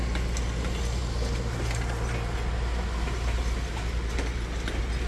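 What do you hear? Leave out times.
C&O 5833, an EMD GP7 diesel locomotive, passing slowly with a train of passenger coaches.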